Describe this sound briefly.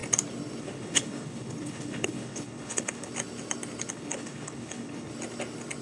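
Small carving knife paring and scraping basswood along a carved bird's tail feathers: faint, scattered ticks and clicks over a low steady hum.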